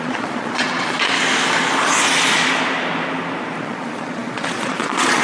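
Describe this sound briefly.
Ice hockey skates carving and scraping across rink ice in long hissing swells, with sharp clicks of sticks and pucks.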